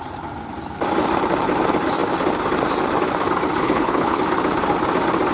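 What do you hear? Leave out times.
Diesel tractor engines running at high revs as the tractors work through deep mud. The first engine holds one steady pitch.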